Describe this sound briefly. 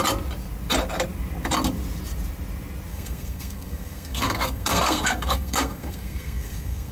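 Metal clinks and scrapes as the burner cap of a Dometic gas hob is handled and set back onto its burner on the stainless-steel hob, with some rubbing of a tissue. Short clatters come in scattered groups.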